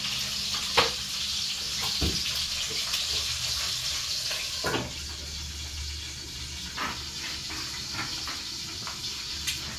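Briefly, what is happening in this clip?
Oil sizzling steadily in a frying pan on a gas stove, with a few light clicks and knocks of utensils.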